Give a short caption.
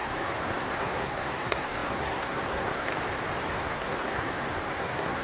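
Steady, even rushing of flowing river water.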